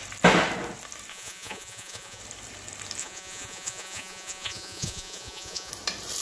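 Chopped onion frying in olive oil in a stainless steel pot: a steady sizzle with small crackles, and one brief, loud hiss about half a second in. A wooden spoon stirs the onion near the end.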